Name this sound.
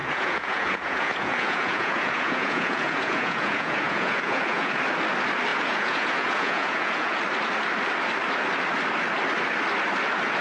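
applause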